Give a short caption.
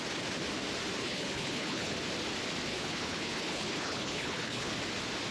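Waterfall rushing: a loud, steady, unbroken wash of falling water.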